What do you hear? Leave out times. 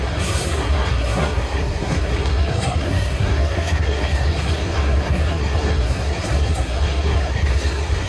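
Cars of a long freight train rolling past: a steady deep rumble of steel wheels on rail, with occasional faint clanks.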